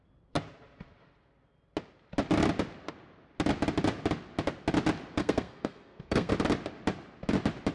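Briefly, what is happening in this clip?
Daytime aerial fireworks.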